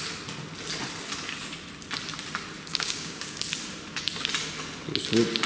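Daiwa N-Zon Z feeder rod being shaken hard back and forth by hand, giving repeated swishing and rustling sounds that swell and fade every second or so, with a few light clicks.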